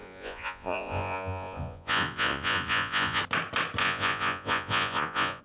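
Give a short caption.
Kitchen knife chopping a cucumber on a wooden cutting board.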